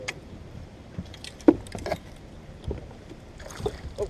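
A few short, sharp knocks and clatters of fishing gear on the deck of a bass boat, the loudest about halfway through. Near the end a splash as a hooked bass jumps beside the boat.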